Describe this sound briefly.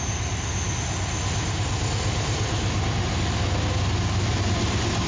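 Three BNSF GE Dash 9-44CW diesel locomotives pulling a freight train under power.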